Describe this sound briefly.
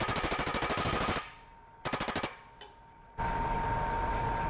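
A cutting tool chattering against the edge of an aluminum disc spinning on a wood lathe as the disc is trimmed round. It gives a rapid, even rattle in three bursts, the last one short.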